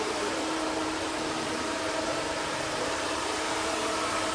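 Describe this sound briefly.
Handheld iTera-Pro terahertz health blower running steadily, its fan giving an even rushing hiss over a constant hum.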